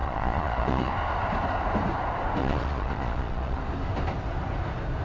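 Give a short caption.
Kintetsu 1010-series local train running along the line, heard from the cab.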